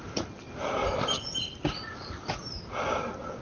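A man's audible breathing, two breaths about two seconds apart, with a few soft clicks and faint short bird chirps.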